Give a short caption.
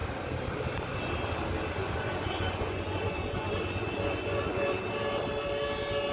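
Many car horns sounding together across a city street, several held long and steady, over the noise of passing traffic.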